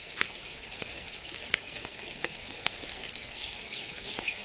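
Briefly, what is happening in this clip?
Small birds chirping briefly now and then over a steady high hiss, with scattered faint clicks.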